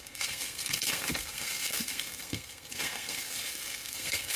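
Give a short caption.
Axe chopping through the base of a small spruce tree.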